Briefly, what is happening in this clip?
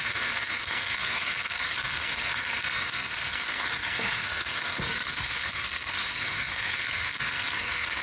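Spinach sizzling as it is sautéed in a frying pan and stirred with a wooden spatula.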